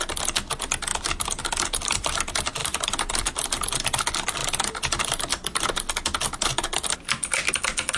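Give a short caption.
Fast typing on a Razer Ornata V2's mecha-membrane keys, giving soft clicks without a loud bottom-out.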